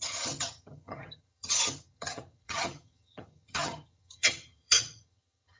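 Metal spoon stirring a wet ground onion-coconut paste and water in a metal pan, in quick repeated strokes about two to three a second, stopping about five seconds in.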